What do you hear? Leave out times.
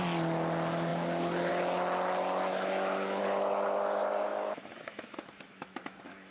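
Race car engines at full throttle in a run of short clips, the pitch climbing through the revs and dropping at each gear change as the cars accelerate.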